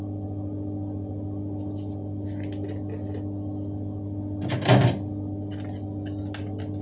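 Steady low electrical hum, with one sharp knock about five seconds in and a few light clicks near the end, typical of a seasoning container being handled and set down on the worktop.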